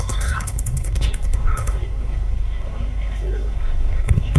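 Computer keyboard keystrokes: a quick run of key presses at the start as a word is deleted with backspace, a few more keystrokes a little later, then a couple of sharper key taps near the end.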